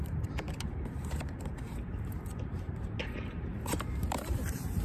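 A cardboard shipping box being handled and its packing tape cut with scissors: scattered scrapes, taps and clicks, the loudest sharp click about four seconds in, over a steady low rumble.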